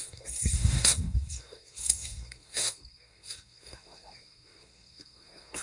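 Irregular rustling and scraping bursts of leaves and stems brushing against the phone while moving through dense porang plants and weeds, busiest in the first few seconds and fainter after. A faint steady high tone sits underneath.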